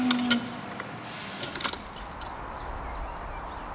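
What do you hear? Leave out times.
Carved wooden monkey automaton working.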